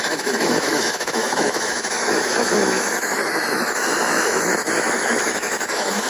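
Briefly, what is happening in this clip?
Steady hiss of FM static from a Sangean portable radio's speaker on a weakly received station, with faint program audio under the noise.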